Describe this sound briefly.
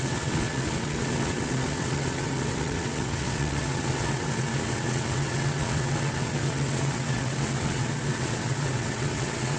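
Steady loud machinery noise of a rotary vacuum drum filter in a cane sugar mill: a constant low hum under an even hiss, with a thin steady high tone above.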